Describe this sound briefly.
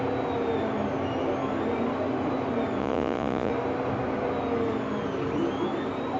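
FDM 3D printer running a print: its stepper motors whine as the print head travels around a tall PLA part.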